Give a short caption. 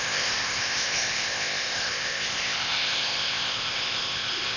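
Steady hissing from a compressed-air spray-paint gun spraying a cultivator frame, mixed with an electric angle grinder scrubbing rust off a cultivator tine.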